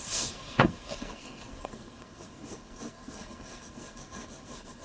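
Pencil scratching lightly over paper in short repeated strokes, sketching a drawing's outline, with a single light knock about a second in.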